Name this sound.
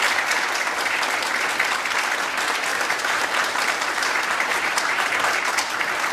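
audience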